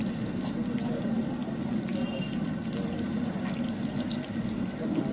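Batter-coated bhajias deep-frying in a large kadai of hot oil, a steady bubbling sizzle.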